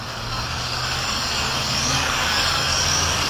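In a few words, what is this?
drone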